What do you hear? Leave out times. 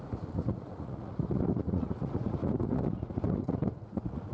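Wind buffeting the microphone.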